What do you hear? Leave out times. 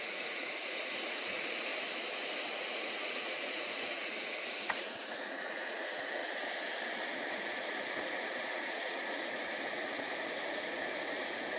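Handheld gas soldering torch burning with a steady hiss as its flame heats a twisted wire splice for soldering.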